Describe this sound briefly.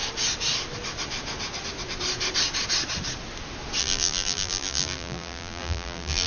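Chalk pastel being rubbed and blended into paper.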